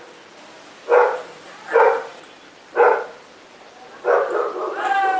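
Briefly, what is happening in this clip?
A dog barking.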